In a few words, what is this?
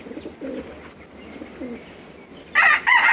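pigeon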